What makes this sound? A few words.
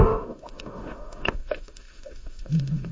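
water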